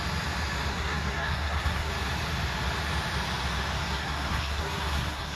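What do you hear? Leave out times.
Turbofan engines of a taxiing Embraer ERJ regional jet running at low power.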